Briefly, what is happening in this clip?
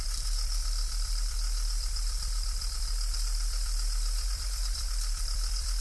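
Motor grader's diesel engine running steadily, a deep low rumble with an even pulsing beat.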